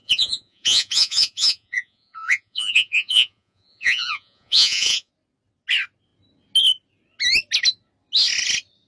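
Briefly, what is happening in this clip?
Oriental magpie-robin (kacer) singing vigorously.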